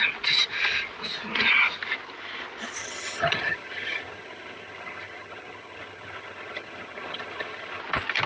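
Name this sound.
footsteps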